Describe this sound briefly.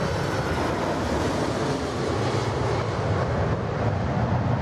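A large jet airliner passes low overhead, its engines loud.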